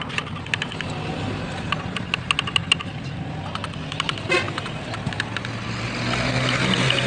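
Hand chisel cutting into a wooden relief carving, giving short crisp clicks. Under it is steady road traffic, with vehicle engines running, a horn toot, and a vehicle getting louder near the end.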